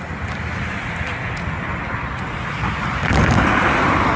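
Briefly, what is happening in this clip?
Road traffic: a car passing the crossing with steady tyre noise.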